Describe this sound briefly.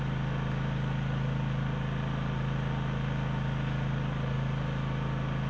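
Honda EX650 portable generator's small four-stroke engine running steadily with an even, unchanging hum, choke off, after a cold start following months of standing.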